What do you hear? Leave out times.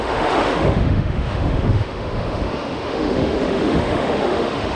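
Surf washing up a sandy beach, with wind buffeting the microphone.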